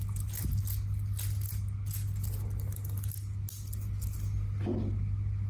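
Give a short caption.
Two-tone stainless steel watch bracelet links and folding clasp clinking and clicking as the watch is handled and fastened on the wrist.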